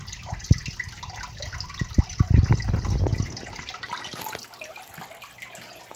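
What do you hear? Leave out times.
Aquarium water trickling and splashing.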